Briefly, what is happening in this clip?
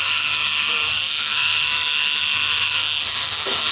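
Small electric pet trimmer running with a steady high buzzing whine as it trims the fur on a cat's paw. The whine shifts slightly now and then.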